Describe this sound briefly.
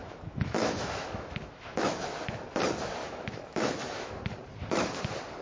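The Icon 209-shot compound firework cake firing a steady barrage.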